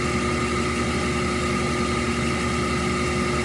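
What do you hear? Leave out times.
Electric oil centrifuge spinning at full speed (about 6,000 RPM), a steady whine with several held tones over a low hum. It is spinning old diesel fuel to throw out water and sediment.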